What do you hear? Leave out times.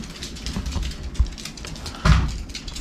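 A small dog's claws clicking and tapping on a wooden floor as it walks about.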